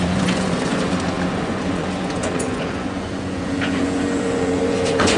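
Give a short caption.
Volvo EC480D excavator's six-cylinder diesel engine running under hydraulic load, its tone shifting as the boom and bucket work.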